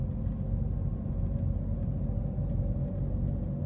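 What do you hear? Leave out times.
Shanghai Transrapid maglev train heard from inside the passenger cabin: a steady low rumble with a faint whine that slowly rises in pitch, as the train gathers speed.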